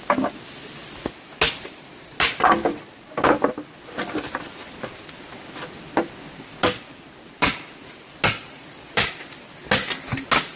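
Machete chopping a green bamboo pole: a series of sharp knocks starting about a second in, roughly one every three-quarters of a second, with a quick cluster of blows near the end.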